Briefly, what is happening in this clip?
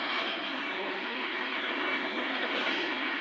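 Fire truck engine driving its water pump to feed the hoses.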